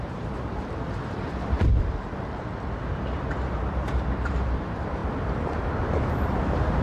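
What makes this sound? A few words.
car door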